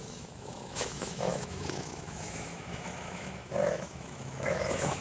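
Domestic cat purring faintly, with a few short soft sounds over it and a single click about a second in.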